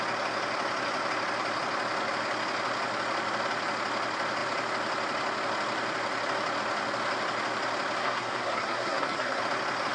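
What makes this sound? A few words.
truck engine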